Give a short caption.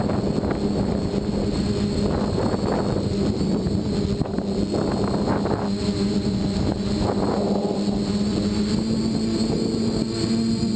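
Quadcopter's electric motors and propellers buzzing steadily, picked up by the camera on board, with wind rushing over the microphone.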